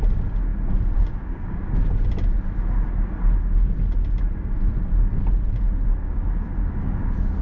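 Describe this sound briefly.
Car driving along a street, heard from inside the cabin: a steady low rumble of engine and tyre noise.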